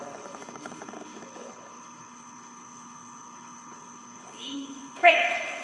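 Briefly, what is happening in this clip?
Light footfalls tapping on a rubber agility floor.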